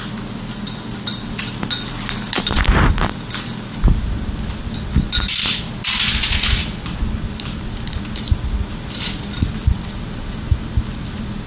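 Cockatiels pecking and rummaging in a ceramic bowl of dry food: scattered sharp clicks of beaks and food bits against the bowl, with two louder rattling scrapes about two and a half and five and a half seconds in.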